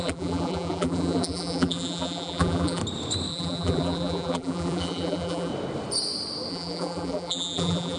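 Basketball being dribbled on a hardwood gym floor, sharp bounces about once a second, with short high-pitched sneaker squeaks and players' footsteps echoing in the hall.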